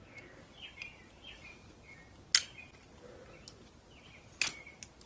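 Two sharp metal clicks about two seconds apart as a balisong's handles are swung open and shut, over faint bird chirps.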